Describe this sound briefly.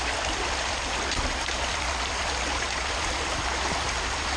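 Shallow mountain creek running over rocks: a steady, unbroken rush of water.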